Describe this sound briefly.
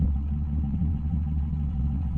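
BMW M3 engine idling steadily with a rough, not-quite-even idle that the owner calls not perfect.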